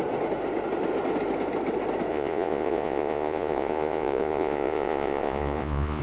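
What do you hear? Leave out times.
Diesel locomotive engine running steadily with the rumble of a moving train.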